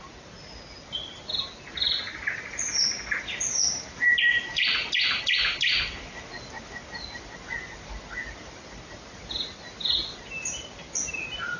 Unnamed Road, Гунча, Вінницька область, Україна - Spring, nightingale singing